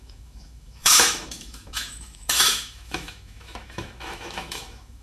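Hand pop-rivet gun setting a 3/16-inch aluminium rivet: a single sharp, loud snap about half a second in as the mandrel breaks off. A second, softer noise follows about a second and a half later, with a few light clicks.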